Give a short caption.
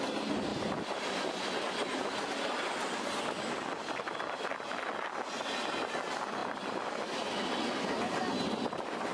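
Norfolk Southern freight train cars rolling past: a steady rumble and clatter of steel wheels on rail.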